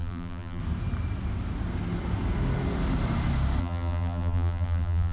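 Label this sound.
motor vehicle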